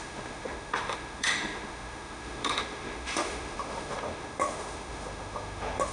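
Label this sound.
chickpeas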